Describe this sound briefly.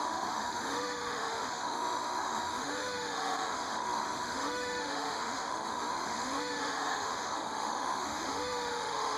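Tecumseh TC-II 49cc two-stroke power head running a geared drill as its auger bores a 1-inch hole into thick oak.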